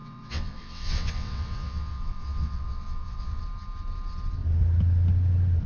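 Freshly rebuilt Chevy 350 small-block V8 starting up about half a second in, catching at once and running steadily, with no lifter tick now that the collapsed lifters are fixed. The engine gets louder for about the last second. A steady high two-note warning tone sounds over the start and stops near the end.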